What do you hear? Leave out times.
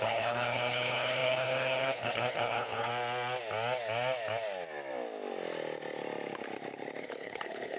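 Two-stroke chainsaw cutting into the trunk of a damar tree.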